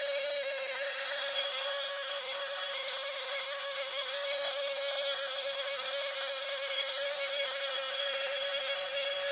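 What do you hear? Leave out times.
Home-built CNC router's spindle motor running steadily with a high whine while its bit carves hard foam.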